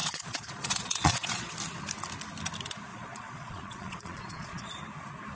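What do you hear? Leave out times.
Hands swishing cut spine gourd pieces about in water in a steel bowl: splashing, with the pieces knocking against each other and the bowl.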